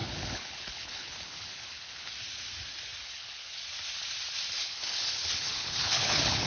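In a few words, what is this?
fountain firework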